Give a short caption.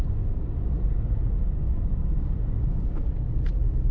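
Cabin sound of a 1989 Citroën XM on the move: steady engine and road rumble with an engine tone that swells and eases now and then.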